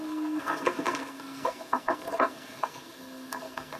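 Metal bar clamps and F-clamps being fitted and screwed tight on a glued-up plywood piece: an irregular string of sharp clicks and knocks, the loudest about two and a half seconds in.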